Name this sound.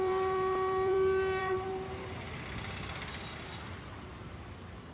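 horn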